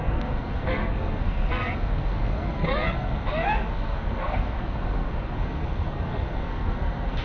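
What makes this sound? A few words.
macaque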